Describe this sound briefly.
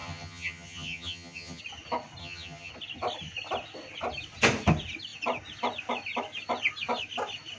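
Country chickens clucking, over a constant stream of quick, high chick peeps.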